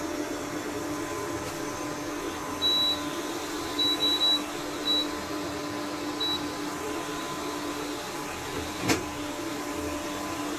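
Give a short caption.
Prestige induction cooktop running, its cooling fan giving a steady hum with a few held tones.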